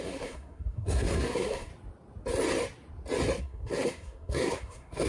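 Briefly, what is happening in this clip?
Snow being dug and scraped.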